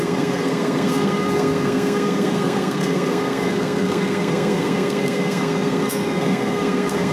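TIG welding on a segmented exhaust pipe: a steady hiss with a constant hum from the welder, with a few faint crackles.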